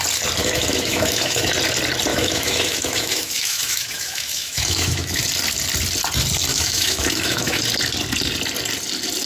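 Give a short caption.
Tap water running steadily into a plastic bowl of potatoes and aubergines in a steel sink, splashing as the vegetables are washed by hand.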